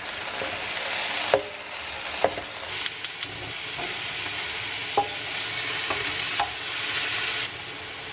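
Bok choy sizzling as it stir-fries in hot oil in a wok, with a few sharp knocks of utensils through it. The sizzle drops lower near the end.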